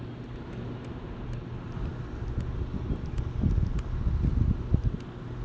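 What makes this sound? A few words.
wind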